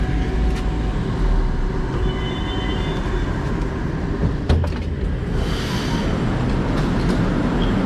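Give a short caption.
Moscow metro 81-765/766/767 "Moskva" train at a station platform: a steady low rumble.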